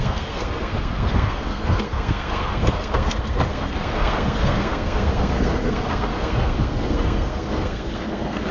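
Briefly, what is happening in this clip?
Wind noise on the microphone over a steady low rumble, with many short knocks and rattles throughout.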